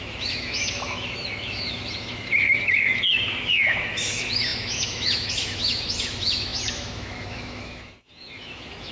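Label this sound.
birds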